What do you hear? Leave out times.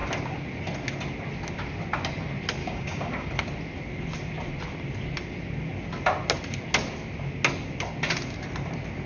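Torrential rain on a window pane, heard from inside.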